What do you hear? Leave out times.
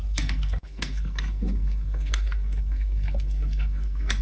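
A kitten suckling from a bottle teat: rapid, irregular small clicks and smacks of its mouth and tongue, over a low steady hum.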